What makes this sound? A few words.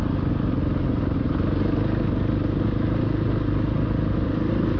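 motorcycle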